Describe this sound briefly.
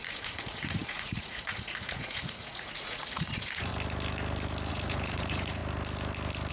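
A stream of water pouring from a hose and splashing, a steady hiss.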